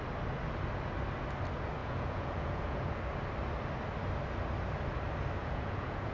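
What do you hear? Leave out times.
Steady outdoor city background noise.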